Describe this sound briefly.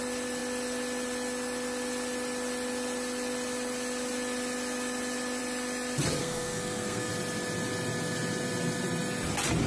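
Cardboard die-cutting machine running with a steady electric hum.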